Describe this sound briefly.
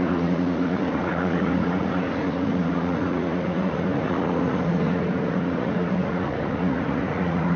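Cessna 208B Grand Caravan's single PT6A turboprop and propeller droning past on approach to land.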